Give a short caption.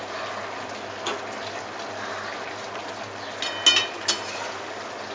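Chicken curry with potatoes sizzling in a pan, a steady hiss.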